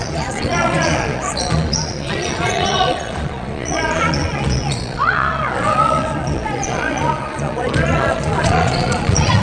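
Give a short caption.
Basketball game in a large gym: a ball bouncing on the hardwood court and spectators' voices echoing in the hall.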